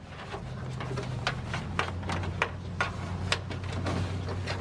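Backup-camera wire harness and trunk carpet lining being handled as the cable is fed through: irregular light clicks and rustles, over a steady low hum.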